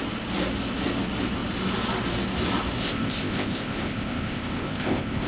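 Graphite pencil drawing on paper: a run of short, quick strokes scratching across the sheet.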